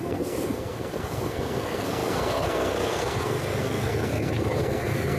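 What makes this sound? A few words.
motorcycle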